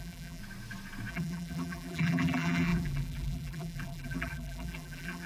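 Water washing along the hull of a 1972 Dufour Arpege sailboat under sail, over a steady low hum. A little under 2.5 seconds in comes one short, louder splash, a wave slapping the hull.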